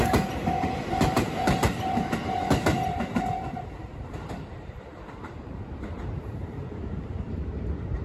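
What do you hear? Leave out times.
Japanese level-crossing warning bell ringing steadily while a limited express train runs over the crossing, its wheels clacking over the rail joints.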